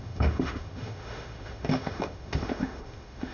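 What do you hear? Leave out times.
Metal starter parts and hand tools being handled on a workbench: a dozen or so sharp metallic clinks and knocks at irregular intervals.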